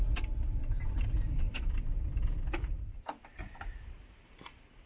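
A vehicle's engine running with a low rumble that drops away about three seconds in, with scattered sharp clicks.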